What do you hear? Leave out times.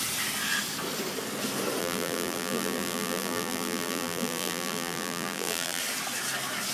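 Garden hose pistol-grip spray nozzle hissing steadily as it shoots a jet of water into the soil of a trench cut in a concrete floor. It opens with a short, louder burst as the spray starts.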